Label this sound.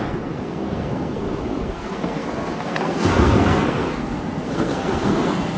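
ocean waves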